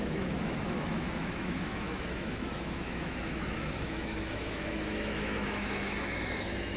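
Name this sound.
vehicle engine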